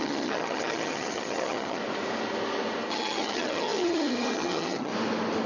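Factory assembly-hall machinery noise: a steady mechanical hiss and hum, with a falling whine about halfway through.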